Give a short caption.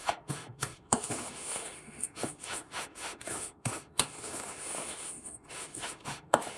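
Wooden spoon stirring buttery biscuit crumbs in a stainless steel mixing bowl: irregular scraping and knocking of the spoon against the metal.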